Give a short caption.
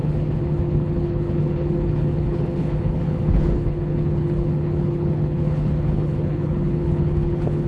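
Cabin noise inside a jet airliner taxiing: the engines running at taxi idle give a steady hum with several steady tones over a wash of noise.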